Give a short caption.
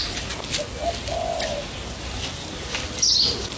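Birds calling.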